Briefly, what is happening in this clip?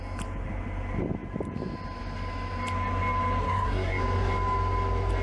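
VIA Rail EMD F40PH diesel locomotive, with its two-stroke V16 engine, rumbling past at the head of a passenger train and growing louder as it comes close. A steady high whine sits over the rumble.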